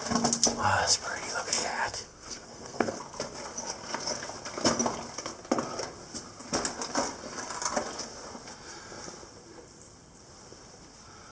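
Irregular scuffs, knocks and rustles of a person moving over loose rock in a cave passage. The sounds thin out about seven and a half seconds in, leaving a faint steady hiss.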